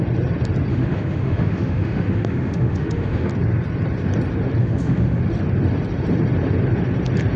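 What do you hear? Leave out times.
Steady running noise heard from inside an electric commuter train moving at speed: a constant low rumble of wheels on rail.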